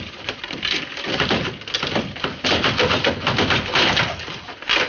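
Rifles rattling and knocking against a wooden wall gun rack as they are yanked at, a ragged run of clattering thunks and clicks.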